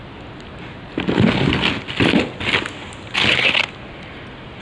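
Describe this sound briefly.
Plastic bag and paper wrappers rustling and crinkling in irregular bursts as a hand rummages through a parcel of slate pencils and chalk, with a few light clicks.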